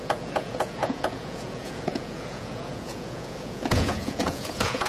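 Table tennis rally: the ball clicks sharply off paddles and table in a quick run of about six hits in just over a second. About four seconds in comes a louder burst of noise with more quick hits.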